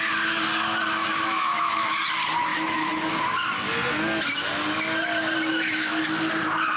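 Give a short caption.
A car doing donuts, its engine held at high revs while its tyres screech without a break. The revs dip briefly a few times and climb back up.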